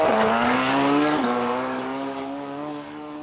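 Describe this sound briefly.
A high-revving vehicle engine accelerating.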